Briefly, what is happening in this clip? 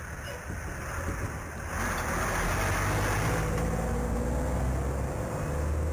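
Wind rumbling on a head-worn camera microphone over road traffic.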